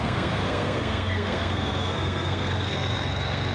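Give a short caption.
Heavy multi-axle ICBM launcher truck driving slowly past: a steady, loud low engine drone with a faint high whine above it.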